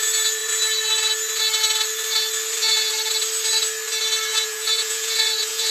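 Dremel rotary tool running at a steady high whine while its small bit carves grooves into a walnut handle, with a grinding rasp that swells and fades as the bit bites into the wood.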